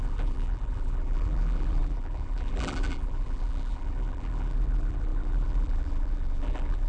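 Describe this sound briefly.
Wheel loader's diesel engine running loud from inside the cab as the machine is driven, its speed stepping up and down several times.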